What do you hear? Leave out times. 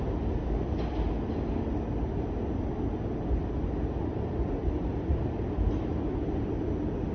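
New York City subway train running along the track, heard from inside the car: a steady rumble of wheels on rail with a few faint clicks.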